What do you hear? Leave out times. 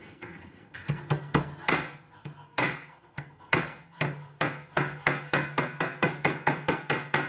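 Hammer blows on a torch-heated iron ring held against a steel block, being beaten back into shape.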